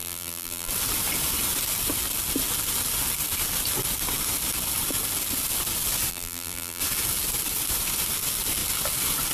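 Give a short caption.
Bean sprouts, cabbage and onion sizzling steadily in a cast-iron skillet on a tabletop gas burner, with a few light clicks.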